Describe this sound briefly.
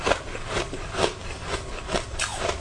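Close-miked crunching of hard ice balls being bitten and chewed: a dense, continuous run of sharp cracks and crunches.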